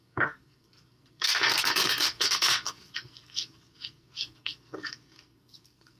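A deck of tarot cards being shuffled and handled: a soft knock, then a dense flurry of card flicks lasting about a second and a half, followed by scattered light taps.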